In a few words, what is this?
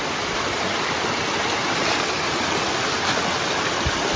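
stream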